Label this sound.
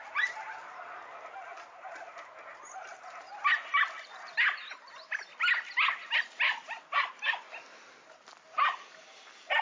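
dog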